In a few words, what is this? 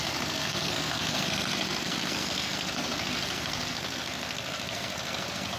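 power tiller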